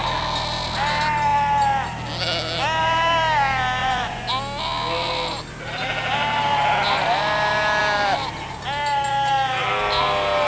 Unnamed Road, Isle of Bute, UK - Sheeps Lament at the Edge of St. Blanes Chapel
Recorded with a pair of DPA4060s and a Tascam DR-100 MKIII